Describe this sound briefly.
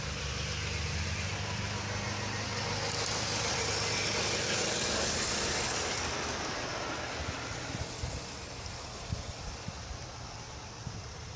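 Garden-railway model train running along its track, heard from on board.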